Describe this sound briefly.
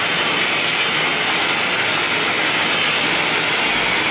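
Karcher WD 3 wet-and-dry vacuum cleaner running steadily, its suction making a constant rushing hiss.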